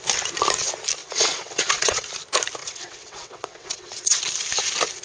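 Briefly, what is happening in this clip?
Gedore Ochsenkopf OX 235 hatchet splitting firewood on a chopping block: a series of sharp knocks and cracks as the blade strikes and the wood splits, mixed with the clatter of split pieces tossed onto a woodpile.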